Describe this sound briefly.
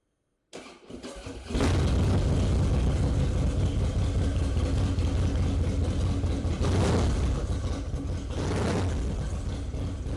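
Harley-Davidson FXSB Breakout's 1690 cc Twin Cam V-twin.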